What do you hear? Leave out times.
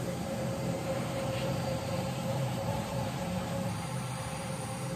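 Pet grooming blow dryer running, a steady drone with a constant hum.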